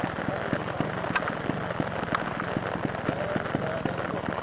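Heavy rain pattering on a close surface, a dense, irregular crackle of drops, with two sharper clicks about a second apart near the middle.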